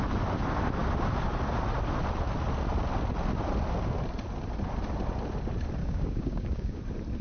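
Wind buffeting the microphone on a moving motorcycle, with the engine running underneath. The wind rush thins out a little past the middle.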